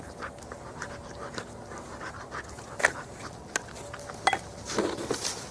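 Scattered light clicks, taps and short rustles of small hand tools and clothing being handled, growing busier and louder near the end.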